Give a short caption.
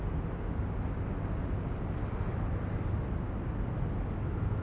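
Steady city street traffic noise, a constant low rumble.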